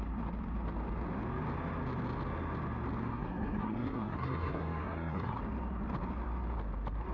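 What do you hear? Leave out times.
Evinrude outboard racing engine running flat out.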